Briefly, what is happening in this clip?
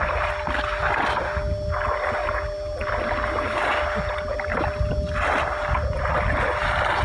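Hands sloshing and splashing through shallow muddy water and mud while groping for fish by hand, in irregular bursts.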